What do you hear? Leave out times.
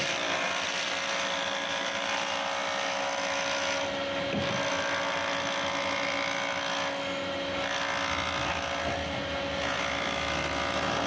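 Electric jointer-planer running with a steady motor hum, its cutterhead shaving a wooden plank pushed across it by hand in repeated passes.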